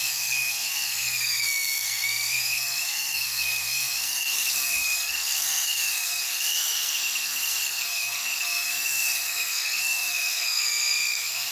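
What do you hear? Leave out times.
Handheld rotary sander with a hook-and-loop disc sanding jujube wood: a steady high whine whose pitch wavers up and down throughout.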